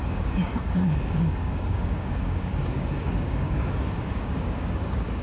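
Steady road and wind noise of a car driving at speed, heard from inside the car. About half a second in, a few short low sounds break in briefly.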